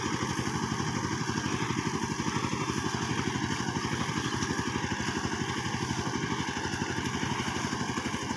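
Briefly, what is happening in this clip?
Two-wheel power tiller's single-cylinder diesel engine running steadily with a fast, even beat as it drives through a wet rice field.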